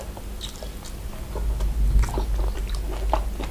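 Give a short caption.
Close-miked eating of mutton curry and rice by hand: biting and chewing with wet mouth clicks and lip smacks, scattered irregularly.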